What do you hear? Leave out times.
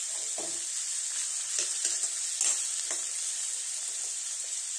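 Chopped onions and green chillies frying in oil in a ceramic-coated wok: a steady sizzle as they are sautéed until soft.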